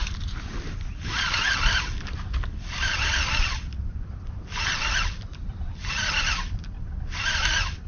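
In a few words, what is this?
fishing reel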